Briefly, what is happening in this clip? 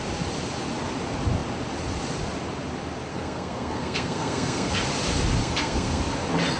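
Steady rumble and rushing noise of a ship under way.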